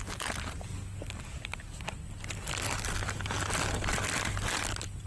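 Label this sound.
handling noise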